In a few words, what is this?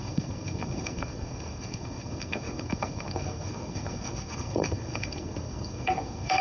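crayon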